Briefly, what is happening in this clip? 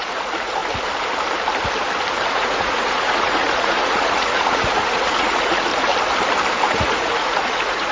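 Water splashing steadily into a pool from its water features.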